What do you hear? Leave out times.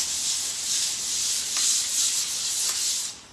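Hand sanding the edges of a pine IKEA Ivar cabinet: runs of scratchy rubbing strokes.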